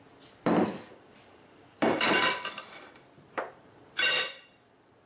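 A metal fork clattering and scraping against a plate, four times, the last clink ringing briefly.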